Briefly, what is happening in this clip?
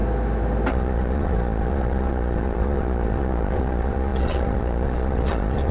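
Well drilling rig's engine running steadily.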